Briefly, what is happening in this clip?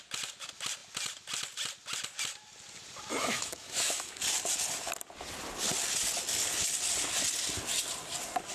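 Airsoft guns firing in a string of short cuts: single shots and fast full-auto bursts.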